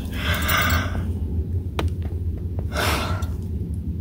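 A woman breathing out heavily twice, once in the first second and again about three seconds in, over the steady low rumble of a car cabin.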